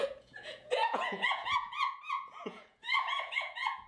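A person's high-pitched, shrieking laughter in quick pulses, breaking off briefly about three seconds in, then rising into a held squeal near the end.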